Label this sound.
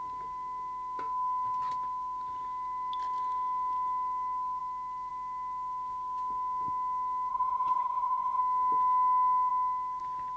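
test tone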